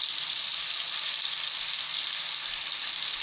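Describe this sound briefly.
Spiced paneer cubes shallow-frying in hot vegetable oil in a pan, a steady sizzle, stirred now and then with a wooden spatula that knocks faintly against the pan.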